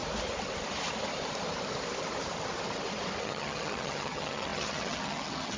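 Mountain stream rushing steadily over rocks, with a few faint clicks.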